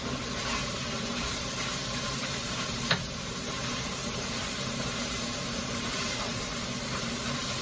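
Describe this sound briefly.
Ground beef sizzling steadily in a skillet as it browns.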